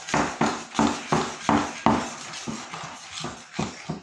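Large spoon stirring and scraping sticky bread dough around a glass bowl, in short, quick strokes about three a second.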